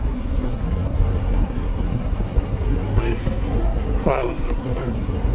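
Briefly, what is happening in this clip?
BMW R1200GS flat-twin engine running steadily under way on a gravel road, a low, even engine note with wind noise on the microphone and tyres on loose dirt.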